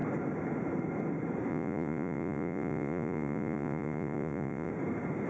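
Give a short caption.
Steady cabin roar of a Boeing 777-200's GE90 turbofans and rushing airflow, heard by the wing as the airliner comes in to land.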